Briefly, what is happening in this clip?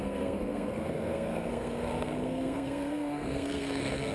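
Stock car's engine heard from on board while racing.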